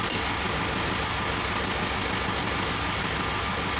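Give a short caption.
A truck engine idling steadily, with about eight sharp knocks at irregular intervals as oil palm fruit bunches are thrown up into the truck's wooden bed.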